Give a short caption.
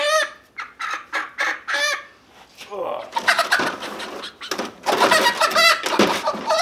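Young chickens calling in short separate cries.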